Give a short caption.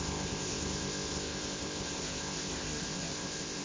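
Steady electrical mains hum with a faint hiss, at a low level: the background of the recording chain between programme items.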